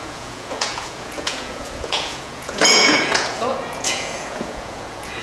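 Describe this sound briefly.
Scattered light footsteps and knocks on a tile floor.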